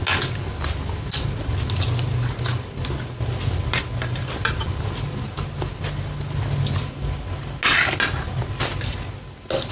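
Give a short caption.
Metal spoons and forks clinking and scraping against a plate while fried instant noodles are scooped up, with chewing in between.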